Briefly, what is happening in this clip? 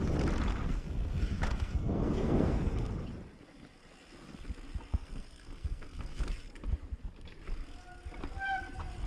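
Wind buffeting an action camera's microphone and a mountain bike's tyres rolling over dirt and rocks on a fast downhill ride, with rattling from the bike.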